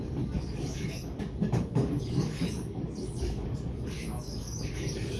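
Alstom Movia R151 MRT train running, heard from inside the car: a steady rumble with intermittent high squeaking, and a few louder knocks about one and a half seconds in.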